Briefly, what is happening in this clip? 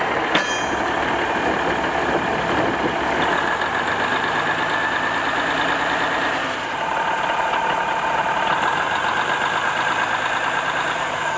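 Budd RDC's Cummins NTA-855 diesel engine running steadily.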